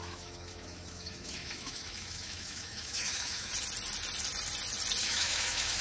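Spiced tuna pieces sizzling as they fry in hot coconut oil in a cast-iron skillet, a steady hiss that grows louder about three seconds in as more pieces go into the pan.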